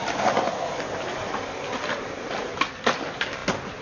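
Skateboard wheels rolling on concrete, with several sharp clacks of boards striking the ground in the second half.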